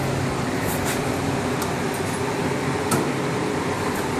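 Steady background hum with a few faint, light metal clicks as the cotter pin is worked out of the Gator's front axle nut.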